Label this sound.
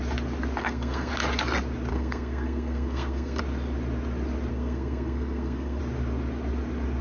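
paper wrapper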